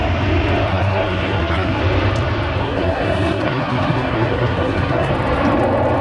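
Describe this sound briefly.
Twin-engine regional jet's turbofans at takeoff power, a steady, loud roar as the aircraft accelerates down a wet runway and lifts off.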